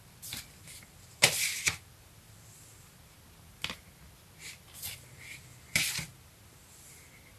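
Cardboard LP record sleeves slid off a stack by hand: a handful of short, faint rustles and scrapes, the loudest about a second in.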